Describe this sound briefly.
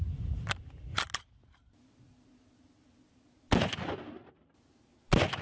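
A cartridge being handled and pressed into the loading gate of a Cimarron Model 71 lever-action rifle, with a couple of sharp metallic clicks.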